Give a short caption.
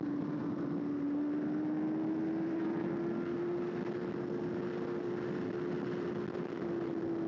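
Suzuki GSX-R1000's inline-four engine running steadily at riding speed.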